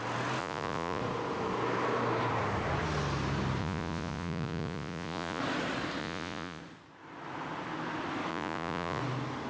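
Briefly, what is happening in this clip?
Sports car engines accelerating past one after another, revving up and dropping back between gear changes.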